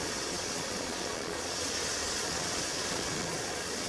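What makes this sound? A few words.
steam locomotive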